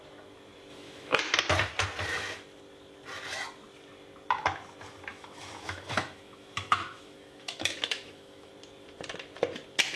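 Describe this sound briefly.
Electric mixer grinder grinding soaked rice and poha with a little water into coarse idli batter, heard as many short, irregular bursts of grinding noise.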